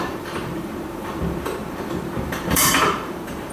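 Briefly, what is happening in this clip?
Handling sounds at a plastic pump panel box: a few separate clicks and knocks as a screwdriver and wires are worked at the terminal block.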